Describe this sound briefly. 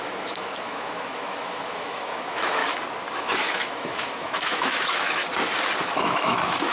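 A few light clicks.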